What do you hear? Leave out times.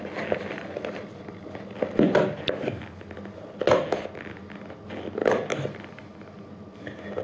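Knife cutting into the upper of a suede sneaker: scraping and crinkly rustling as the blade works the material, with about six sharp cracks spread through as it punches or snaps through.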